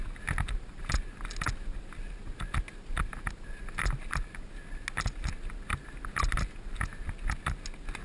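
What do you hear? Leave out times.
Mountain bike rattling and clattering over rough ground while being ridden in a cross-country race: a dense, irregular run of knocks and rattles over a steady low rumble.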